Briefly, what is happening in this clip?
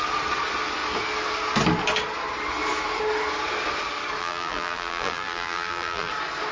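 HomeHero robot vacuum running on a tiled floor: a steady motor hum with a faintly wavering whine, broken by a few sharp knocks as its bumper strikes the wall. It is low on charge and hunting for its charging base.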